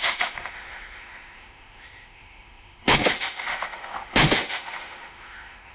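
Three rifle shots: one right at the start, then two more about a second and a half apart, around three and four and a half seconds in, each trailing off in a rolling echo.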